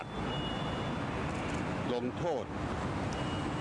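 Steady road-traffic noise outdoors, loud and even, under a man's short bursts of speech into reporters' microphones.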